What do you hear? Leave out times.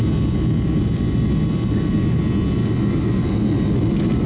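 Boeing 737-800's CFM56-7B jet engines at takeoff thrust, heard from the cabin over the wing through the takeoff roll and liftoff. A loud, steady rush with a high, steady whine on top.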